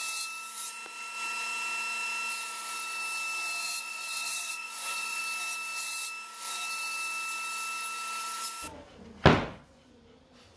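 Table saw running steadily while a beech board is ripped on edge into half-inch-thick planks. Near the end the sound cuts off, then comes a single loud knock.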